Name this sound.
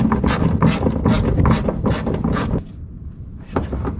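ratchet wrench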